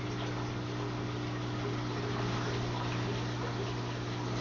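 Reef aquarium's pumps running with a steady low hum, along with the rush of circulating water.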